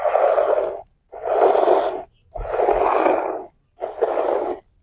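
Goat being hand-milked: a hissing squirt of milk with each squeeze of the teat, about five in a steady rhythm of roughly one a second.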